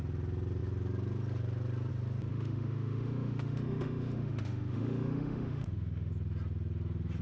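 Side-by-side UTV engine running at low trail speed, its pitch stepping up and down a few times as the throttle changes. Scattered sharp clicks and clatter in the middle.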